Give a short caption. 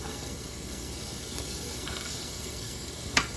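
Hamburger patties sizzling on a gas grill.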